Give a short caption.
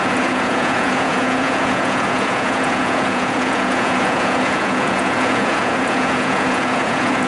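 Vertical milling machine taking a steady continuous cut in a steel block with an end mill: an even hiss of cutting over a steady spindle hum.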